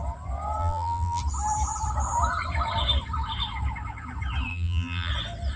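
Green pigeon (punai) calling: a run of rising and falling whistles for about three seconds, followed by shorter, higher chirps.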